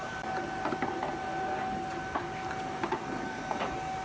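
A few light, scattered knocks of a mini-golf putter and ball against the course's wooden rails and obstacles, over a steady mechanical hum.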